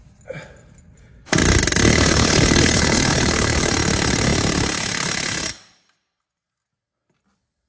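Pneumatic air hammer rattling rapidly and loudly for about four seconds, then cutting off abruptly. It is hammering at a Toyota Avalon's right-side driveshaft to free a carrier bearing stuck in its housing.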